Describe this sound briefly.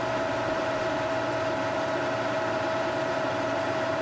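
Vintage horizontal milling machine with a vertical head attachment running, a steady gear whine from the spindle drive, while an end mill cuts a metal block clamped in the vise.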